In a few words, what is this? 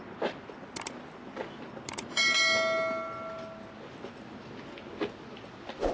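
bell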